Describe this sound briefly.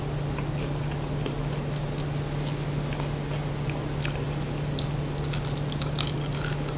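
A person chewing and biting crispy fried chicken.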